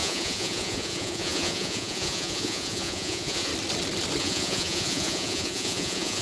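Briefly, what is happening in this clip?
Heavy rain and road spray hitting a car's windshield and roof, heard inside the cabin over steady engine and tyre noise.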